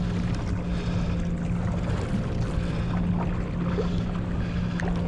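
Steady low hum of a boat's engine running at idle, over a haze of wind and water noise, with a single sharp click about four and a half seconds in.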